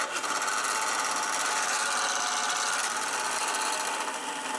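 Delta 8-inch bench-top drill press switched on: its 1/4 HP induction motor starts at once and runs steadily, driving the spindle through the belt and step pulleys on the middle speed. A loud, even mechanical hum and whir with a rushing rattle.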